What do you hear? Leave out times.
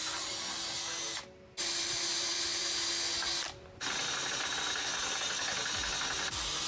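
Cordless drill boring pilot holes into steel.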